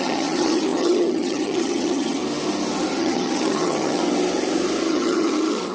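Radio-controlled drift car running hard on concrete: a steady hiss of spinning, scrubbing tyres over the hum of its motor as it swings sideways past. The hiss stops near the end while the lower hum carries on.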